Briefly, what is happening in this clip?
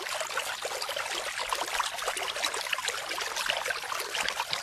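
Water trickling and splashing steadily into a rock-lined pool, a dense patter of small splashes.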